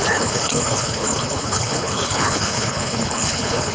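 Insects buzzing steadily in the background with a thin, high, continuous whine, and a single sharp click about a second in.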